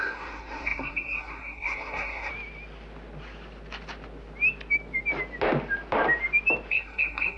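A man whistling a wandering tune in short phrases, with a run of sharp knocks near the end.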